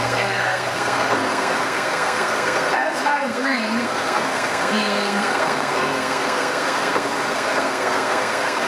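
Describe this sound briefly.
Milling machine spindle starting up and running steadily at 600 RPM, spinning an edge finder in the chuck. The sound holds a constant pitch with several fine steady tones.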